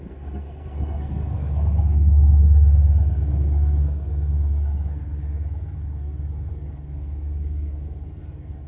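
Low car rumble that swells to its loudest about two seconds in and then slowly dies away.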